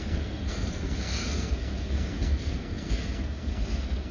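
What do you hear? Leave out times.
Freight cars of a mixed manifest train rolling past: a steady low rumble of steel wheels on the rails, with repeated clicks and clanks from the wheels and cars.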